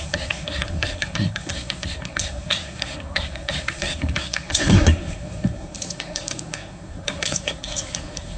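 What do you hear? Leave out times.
Hand tools and parts of a brush cutter being handled during repair: scattered clicks and knocks.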